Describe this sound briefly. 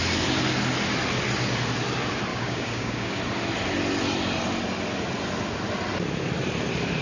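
Road traffic with passing motorcycles and a steady rush of wind over a phone microphone on a moving bicycle.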